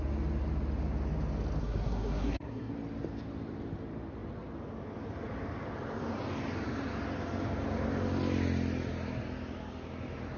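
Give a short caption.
Expressway traffic going past: a steady rumble of cars and trucks.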